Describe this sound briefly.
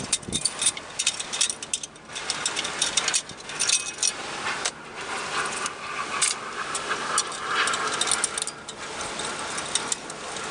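Metal tools clinking and rattling against the axle nuts of a city bicycle's rear hub.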